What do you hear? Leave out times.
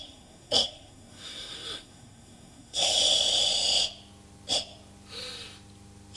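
A karateka's forceful ibuki breathing in Sanchin kata.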